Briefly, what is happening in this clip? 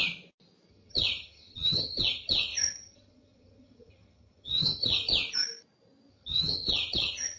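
Female Oriental magpie-robin calling: repeated bouts of quick down-slurred notes with short high notes between them.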